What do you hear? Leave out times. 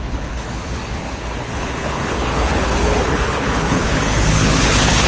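Outdoor street traffic noise.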